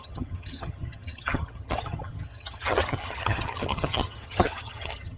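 A hooked northern pike thrashing and splashing at the surface close to shore in a series of irregular splashes, over a low rumble of wind on the microphone.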